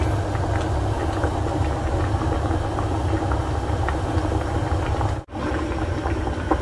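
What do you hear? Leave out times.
Soup broth boiling hard in a pan: steady bubbling with small pops and crackles.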